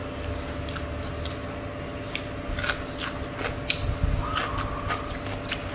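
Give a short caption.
Close-miked eating sounds: chewing and crunching of a spicy Thai cucumber salad with rice noodles, eaten by hand. Scattered crisp clicks and mouth smacks sound over a steady low hum.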